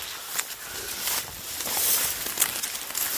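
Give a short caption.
Footsteps through dense brush, with branches and leaves rustling and twigs crackling irregularly as people push through the undergrowth.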